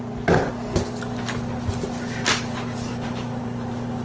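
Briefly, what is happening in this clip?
A low steady hum under a few sharp knocks and taps.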